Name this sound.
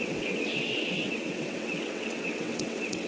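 animal call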